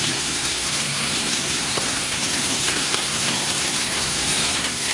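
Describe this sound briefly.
Ground-level fountain jets spraying water up from floor grates and splashing down onto wet paving stones: a steady rush of falling water.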